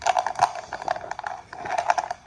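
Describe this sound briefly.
Plastic blind bag crinkling and tearing as it is pulled open by hand, in three bursts of crackling.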